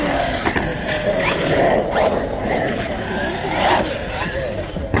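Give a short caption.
Arrma Talion 6S brushless RC car driving on concrete, its electric motor whine rising and falling with the throttle over tyre noise.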